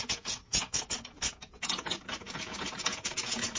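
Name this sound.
ratchet wrench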